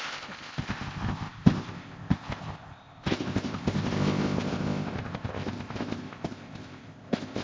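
Aerial firework shells bursting: a string of sharp bangs that thickens about two and a half seconds in into a dense, continuous barrage of explosions, then breaks back into separate reports near the end.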